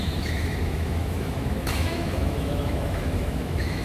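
Badminton rally: a racket strikes the shuttlecock once, about two seconds in, with short shoe squeaks on the court floor near the start and near the end, over a steady low hum.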